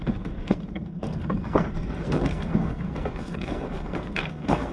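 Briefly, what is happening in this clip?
Footsteps crunching on a gravel floor, with scattered knocks and taps.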